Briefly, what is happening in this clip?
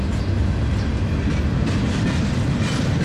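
Double-stack intermodal freight train's container well cars rolling past close by: a steady rumble of steel wheels on the rails.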